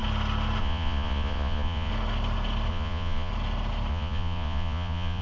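Kubota compact tractor's diesel engine running steadily at low speed.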